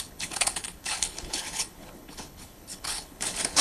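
Kitchen knife paring a globe artichoke: a string of short, faint scraping cuts as the blade trims the tough outer layer, with a louder rustle near the end.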